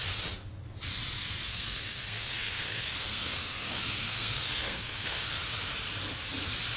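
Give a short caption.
DeVilbiss TE20 gravity-feed spray gun hissing with compressed air as it sprays paint.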